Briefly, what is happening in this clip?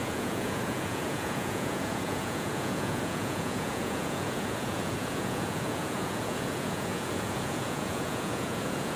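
Steady rushing of flowing stream water, a constant even noise.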